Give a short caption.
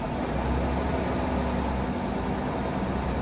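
Scania L94UB city bus's diesel engine running under way, heard from inside the passenger cabin with road and tyre noise.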